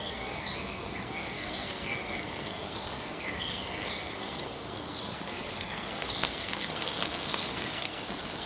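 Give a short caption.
Small birds chirping over a steady rustle of wind-blown leaves.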